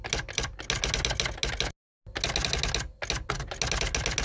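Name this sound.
typewriter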